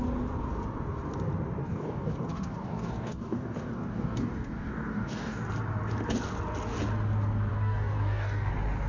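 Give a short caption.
Road traffic on the bridge: cars and trucks passing one after another, each swelling and fading over a steady low rumble. Occasional short clicks and rattles of close handling.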